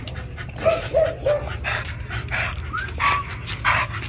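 American bully dogs sniffing and panting in short repeated breaths, with several brief high whimpers.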